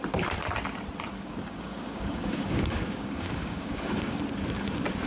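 Puppies scuffling in a plastic kiddie pool: paws scrabbling and knocking on the plastic, with a quick run of clicks about half a second in, a single knock near the middle and a rustle near the end.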